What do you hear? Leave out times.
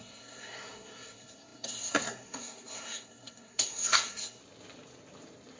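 Metal spatula scraping and knocking against a kadai again and again as spiced mutton is stirred and turned, with a low sizzle underneath. The meat is being kosha'd, fried down in its masala until the oil separates.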